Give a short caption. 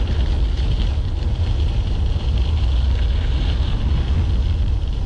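Wind buffeting the microphone of a mountain bike's camera as it runs fast down a descent, over a deep steady rumble from the tyres on a rough road, with scattered knocks from the bike.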